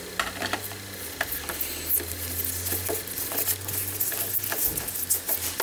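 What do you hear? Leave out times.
Scattered light clicks and taps of a 3D-printed plastic mounting plate and its screws being handled and screwed down with a cordless screwdriver, over a low steady hum.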